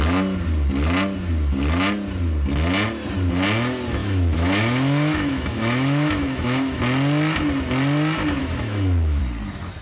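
Maruti 800's three-cylinder petrol engine revved in about a dozen quick blips, just under one a second, through a custom exhaust with no muffler fitted yet, then dropping back to idle near the end.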